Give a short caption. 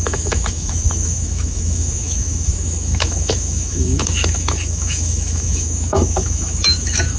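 Crickets chirping as a steady high-pitched trill, with a few short clicks and taps of dishes and chopsticks on the table.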